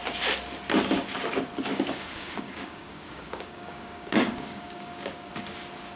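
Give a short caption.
Cardboard shoe box and paper shoe bag being handled: paper rustling with several dull knocks.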